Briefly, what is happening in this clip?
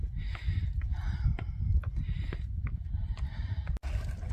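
Wind buffeting the phone's microphone in a steady low rumble, with scattered clicks of footsteps on a stony hill path.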